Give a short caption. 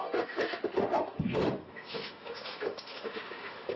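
A voice talking indistinctly throughout, with a few sudden sharp knocks.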